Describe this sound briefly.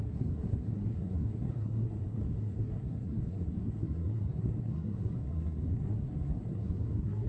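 Jet airliner cabin noise while the plane rolls on the ground: a steady low rumble of the engines and wheels, heard from a window seat over the wing.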